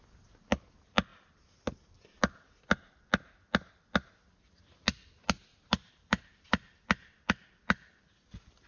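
Wood being chopped: a run of about sixteen sharp strikes, roughly two and a half a second, with a pause of about a second midway.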